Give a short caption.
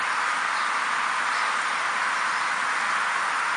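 Steady, even background hiss with no distinct events, the same before and after.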